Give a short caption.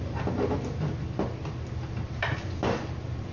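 Short, sharp clicks and knocks of plastic parts and cable connectors being handled and unplugged inside an opened Terumo TSCD II sterile tube welder, about half a dozen spread apart, over a faint low hum.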